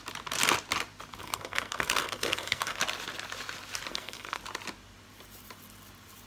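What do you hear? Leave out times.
Sheets of dry Korean seasoned laver (roasted seaweed) being crumbled by hand, crackling and crinkling in three spells.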